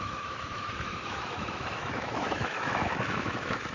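A tractor's diesel engine running steadily as it drives along the road, with road and wind noise. A steady high whine sounds through about the first second.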